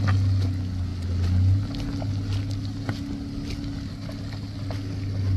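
Pickup truck engine running steadily as the truck drives slowly up a muddy dirt track, a low drone that eases about one and a half seconds in and builds again near the end. Faint scattered clicks sound over it.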